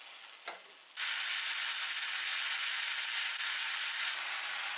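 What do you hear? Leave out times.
Sugar syrup heating in a frying pan on a gas burner, giving a steady hiss.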